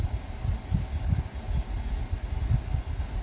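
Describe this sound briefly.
Wooden spatula stirring and pressing crumbled ground pork in a nonstick pan, heard as irregular soft low thumps over a steady low rumble.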